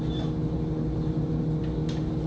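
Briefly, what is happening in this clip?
Stacked coin-operated laundromat dryer.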